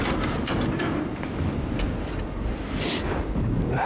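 Irregular footsteps and scuffs with a few light clicks, and a short hiss about three seconds in.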